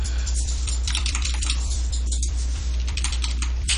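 Computer keyboard keys being tapped in quick, irregular clicks, over a low steady electrical hum.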